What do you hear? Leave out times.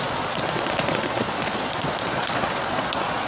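Wood campfire crackling, with scattered sharp pops from the burning logs.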